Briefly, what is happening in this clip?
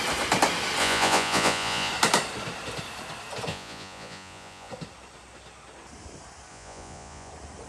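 An electric train running past on the tracks, its wheels clattering over the rail joints above a low rumble.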